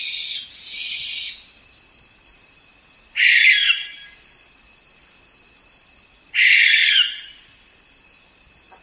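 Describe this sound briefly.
Sulawesi masked owl calling.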